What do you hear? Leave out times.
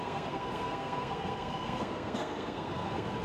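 Kawasaki R143 subway train pulling out and running past alongside the platform, its wheels clacking over the rail joints.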